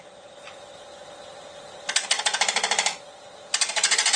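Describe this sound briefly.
A bowl gouge cutting the inside of a spinning wooden bowl blank on a wood lathe, heard as a fast, even, rhythmic rasping.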